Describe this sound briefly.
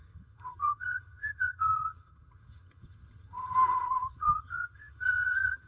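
A man whistling a tune in short phrases of single notes that step up and down, with the big room's echo mostly soaked up by the ring of tube traps around him. A few low thumps.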